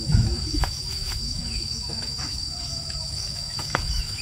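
Steady high-pitched insect chorus droning on one level, with a soft low thump about a third of a second in and a couple of sharp clicks later on.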